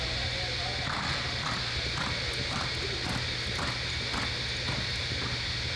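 Reining horse loping on arena dirt: a regular beat in time with its stride, about two a second, starting about a second in and dying away after about seven beats.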